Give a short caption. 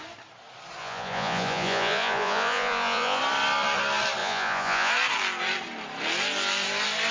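Drift car engine revving hard, its pitch swinging up and down again and again, with tyre squeal.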